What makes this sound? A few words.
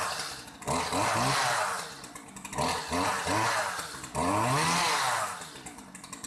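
chainsaw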